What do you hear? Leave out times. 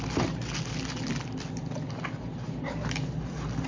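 Steady low hum.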